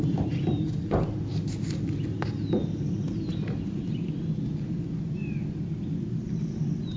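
A horse's hooves knock a few times on the trailer floor and edge as it backs out of a stock trailer, early on, then go quiet on the grass. Small birds give short falling chirps several times over a steady low outdoor rumble.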